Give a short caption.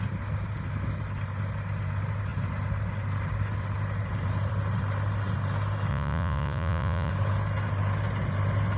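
Tractor engine running steadily under load as it pulls a working RXYK0910 round baler through straw.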